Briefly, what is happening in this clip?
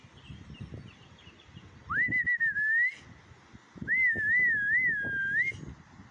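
A person whistling two loud notes.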